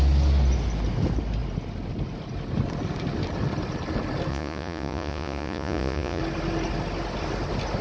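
Road noise and wind buffeting the microphone from a moving car. The car's steady low cabin drone gives way about half a second in to uneven wind rumble.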